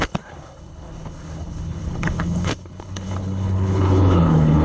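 Heavy diesel dump truck driving past on the road, its engine growing louder to a peak about four and a half seconds in and then easing off. Before it, quieter traffic sound, with sharp clicks just after the start and again a little under three seconds in.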